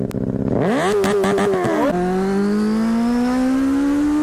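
Motorcycle engine idling, revved briefly about a second in, then pulling away in gear from about two seconds in, its note rising steadily as it accelerates.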